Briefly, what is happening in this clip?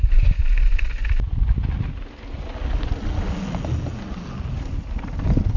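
Mountain bike descending a bike-park trail at speed: tyres rolling over dirt and gravel, and wind rushing over the camera's microphone, with knocks and clatter from bumps.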